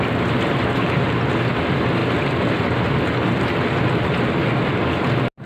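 SH808 outdoor jacuzzi with its jets running: a steady rush of churning, bubbling water. The sound cuts out for a split second near the end.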